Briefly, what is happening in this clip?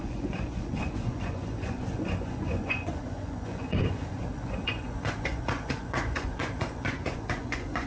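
Roti dough slapped by hand: one louder thump.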